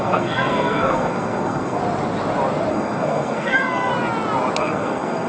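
An animal calls twice. Each call is a drawn-out cry that falls in pitch: the first comes under half a second in, the second about three and a half seconds in. A short sharp click follows just after the second cry.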